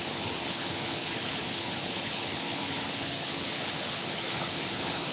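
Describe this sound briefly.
Automatic wide belt sanding machine running: a steady, unbroken machine noise of motors and abrasive belts, with a strong high hiss over faint steady hums.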